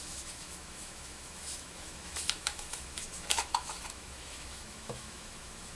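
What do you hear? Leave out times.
Puukko knife being drawn from its leather sheath.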